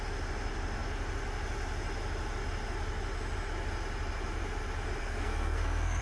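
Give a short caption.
Truck-mounted boom crane's engine running steadily under hydraulic work, with a thin high whine over the low engine hum.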